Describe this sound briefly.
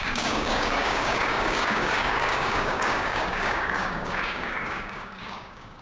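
Audience applauding.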